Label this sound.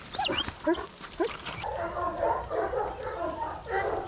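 sheep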